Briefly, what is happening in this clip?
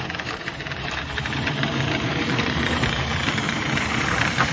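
Model railway prairie tank locomotive running along the track hauling coaches: steady hum of the small electric motor and rattle of the wheels on the rails.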